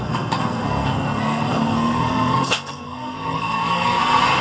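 Steady mechanical hum with a single sharp click a little under three seconds in.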